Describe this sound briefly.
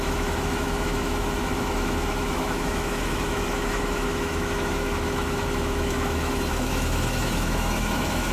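Pickup truck's engine and drivetrain running as it is driven, heard from inside the cab, on its first drive with a new clutch and a replacement transmission being run through the gears.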